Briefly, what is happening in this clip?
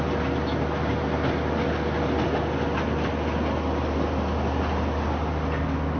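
Truck-mounted concrete mixer pump running steadily while pumping concrete: a loud, even engine drone with a low hum and no break.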